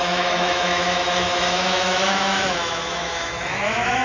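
Quadcopter drone's electric motors and large propellers humming steadily. About three seconds in, the pitch dips and then rises as the drone climbs away, and the hum grows a little fainter near the end.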